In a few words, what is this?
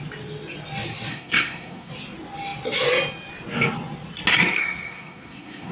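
spoon and pot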